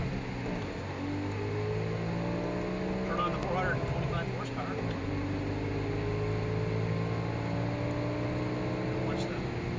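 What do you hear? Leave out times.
Audi RS4's V8 engine heard from inside the cabin, accelerating through the gears: the note climbs, drops at an upshift and climbs again.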